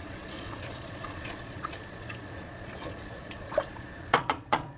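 Cilantro sofrito thinned with water simmering and sizzling in a stainless steel pot over raised heat, stirred with a wooden spoon: a steady watery hiss with small ticks. A few sharp clicks come near the end.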